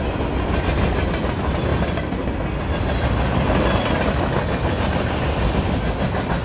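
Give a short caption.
Boxcars of a CN freight train rolling past, their steel wheels running steadily on the rails with repeated faint clicks.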